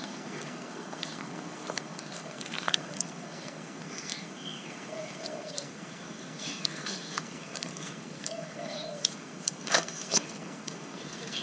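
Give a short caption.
Hands squeezing and stretching glittery slime full of beads.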